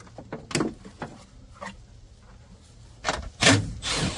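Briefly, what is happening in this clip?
Power drill/driver running in short repeated bursts as fasteners are backed out, with a thin whine in each burst. Knocks and clatter of loose parts come between the bursts.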